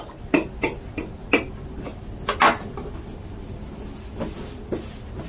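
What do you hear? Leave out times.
Knife blade clicking and scraping against the rim of a round metal baking tray while trimming off overhanging phyllo dough: quick runs of sharp ticks.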